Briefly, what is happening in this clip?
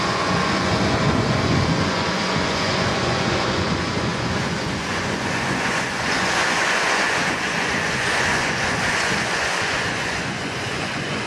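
Rail-recovery work train rolling slowly past.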